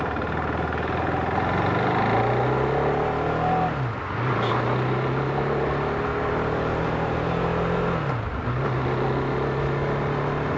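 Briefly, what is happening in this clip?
KTM RC 390's single-cylinder engine and exhaust under way, pulling away and accelerating through the gears.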